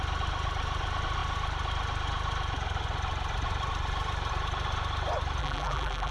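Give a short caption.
Motorcycle engine running steadily at low speed, heard from a camera on the bike.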